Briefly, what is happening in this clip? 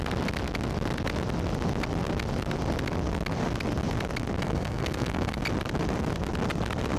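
Steady wind rush buffeting the microphone of a camera on a moving motorcycle, with the motorcycle's engine and tyre noise running underneath.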